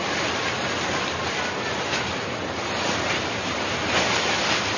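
Steady hiss of heavy rain, with the rustle and light crunch of fried krupuk crackers being tipped from a basket into a plastic bag.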